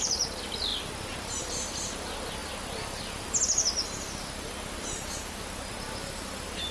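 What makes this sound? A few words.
songbird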